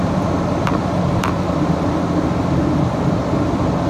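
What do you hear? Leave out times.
Diesel engines and running noise of the Hokuto limited-express diesel train, heard inside the passenger cabin as a steady drone while the train runs.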